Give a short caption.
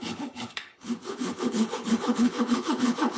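Small fine-toothed handsaw cutting through a wooden dowel in quick back-and-forth strokes, trimming off a glued-in dowel plug.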